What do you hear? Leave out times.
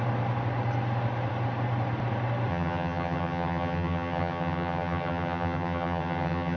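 Steady low hum and hiss of a gas stove burner running under a stainless steel pan of sauce, with a few faint light clicks.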